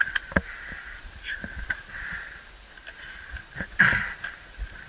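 Mountain bike riding fast down a dirt singletrack: scattered knocks and rattles as it bumps over the trail, loudest about four seconds in, over a steady buzz.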